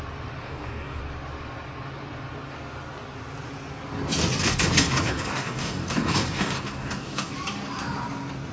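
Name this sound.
elevator door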